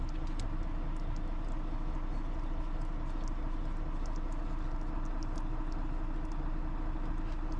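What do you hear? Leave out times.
Rosenbauer firefighting truck's engine running steadily, an even hum with no change in speed, with a few light clicks from the roof turret's controls being worked by hand.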